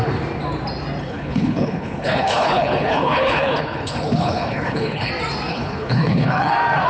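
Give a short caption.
Basketball game on a hardwood gym court: the ball dribbling, sneakers squeaking, and voices of players and spectators calling out, with the echo of a large hall.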